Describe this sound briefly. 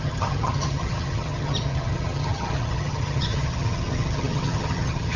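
A kitten eating dry kibble and wet food, with small scattered crunches over a steady low rumble.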